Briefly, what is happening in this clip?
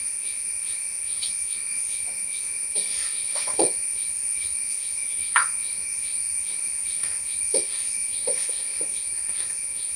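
Insects chirping steadily: a continuous high-pitched whine with a fast, regular pulsing chirp beneath it. A few brief, sharper chirps or clicks stand out here and there.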